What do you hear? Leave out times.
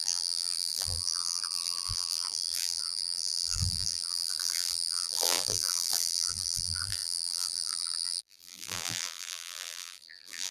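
Steady, high-pitched insect chorus in the forest.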